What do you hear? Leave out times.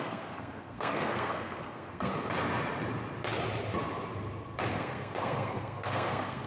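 Badminton rally.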